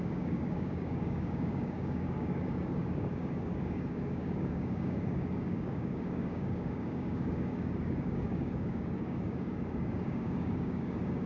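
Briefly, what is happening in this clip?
Car ferry's engines running steadily under way, a constant low drone that holds one pitch throughout, mixed with the rush of the propeller wash churning behind the stern.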